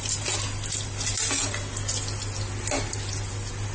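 A spoon stirring rice, vegetables and water in a steel pressure cooker, with a few scrapes and knocks against the side of the pot.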